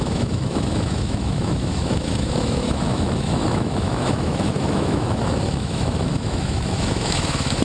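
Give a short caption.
Dirt bike engine running hard under throttle, heard close up from the rider's helmet.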